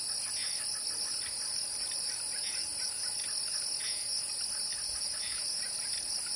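A steady, high-pitched insect chorus: two shrill tones held without a break, with faint scattered chirps underneath.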